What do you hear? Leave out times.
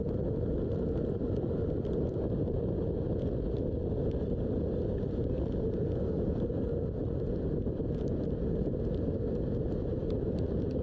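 Steady rush of wind buffeting the microphone on a 125cc Honda motorcycle riding at speed, with the engine and tyre noise blended into it rather than standing out.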